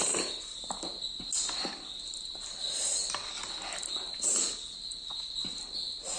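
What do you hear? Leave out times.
Thukpa noodles and broth being slurped and chewed in short noisy bursts.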